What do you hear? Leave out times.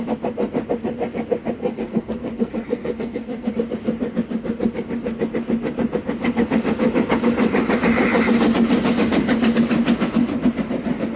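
Narrow-gauge steam locomotive working a train.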